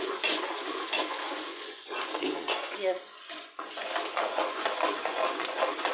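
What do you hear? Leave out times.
Chopped garlic, ginger and green chillies sizzling in hot oil in an aluminium pressure-cooker pot.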